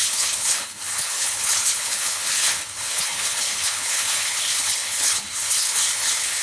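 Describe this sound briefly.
CNC laser cutting machine cutting brass sheet.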